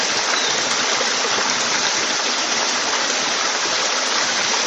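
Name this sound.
running water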